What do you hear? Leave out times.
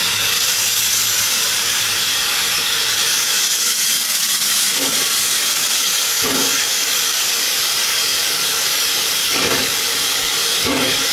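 Steady hiss of steam escaping from a wood-burning 1870s 2-6-0 steam locomotive, with a faint high whistling tone that drifts up.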